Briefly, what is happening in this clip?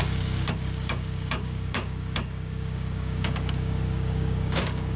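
Hammer striking the steel shaft and bearing of a hay elevator conveyor during a bearing change.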